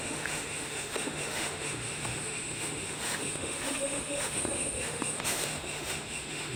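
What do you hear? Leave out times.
Night crickets and other insects chirring in a steady, high-pitched chorus, with a few faint clicks.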